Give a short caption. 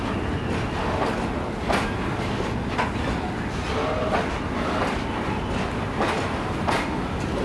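Loaded Falns hopper wagons of a freight train rolling past, a steady rumble of wheels on rail with a run of sharp, irregular clacks as the wheels cross the track joints.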